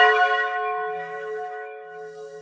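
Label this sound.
church bell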